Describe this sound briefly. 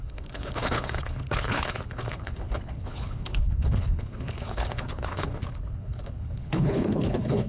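Metal shafts of a multi-attachment yard tool being handled and set on a plastic-lined pickup tailgate: scattered knocks, clicks and short scrapes.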